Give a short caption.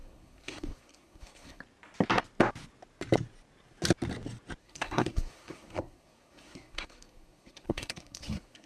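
Irregular clicks and knocks of LEGO bricks being handled with steel tweezers and pressed onto a small plastic model car, with several heavier thumps against the tabletop.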